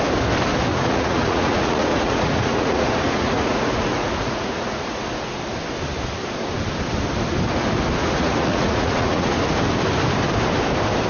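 Steady rush of sea water churning along a moving cruise ship's hull, swelling and easing slowly.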